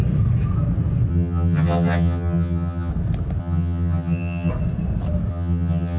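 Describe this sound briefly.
Paper and cardboard being handled: a glossy flyer and a manual rustling and scraping as they are lifted and leafed through in a cardboard box.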